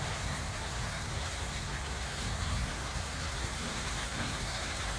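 Spice paste frying in oil with a splash of water in an aluminium karahi: a steady sizzling hiss.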